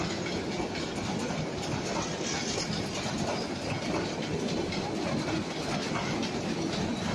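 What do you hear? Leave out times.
Bangladesh Railway intercity passenger coaches rolling past close by.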